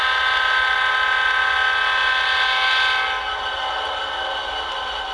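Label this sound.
train horn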